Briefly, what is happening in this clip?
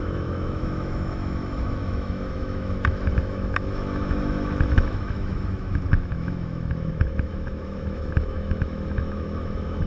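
150 cc single-cylinder motorcycle engine running under way, heard from the rider's seat, its pitch rising and falling with the throttle, with wind on the microphone.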